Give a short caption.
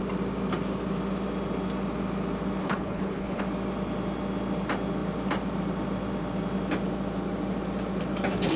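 Hitachi 150 excavator's diesel engine running steadily.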